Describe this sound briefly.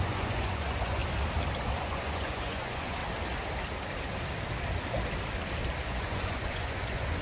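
Shallow river water running over a stony bed, a steady rushing and trickling, with a low rumble underneath.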